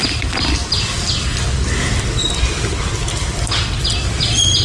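High-pitched animal calls, each falling slightly in pitch, repeated about three a second in a run at the start and another near the end, over a steady low hum.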